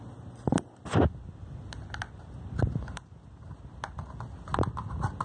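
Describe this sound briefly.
A cockatiel pecking at and nudging cardboard toilet-paper tubes on a tabletop: irregular taps and knocks of beak and card.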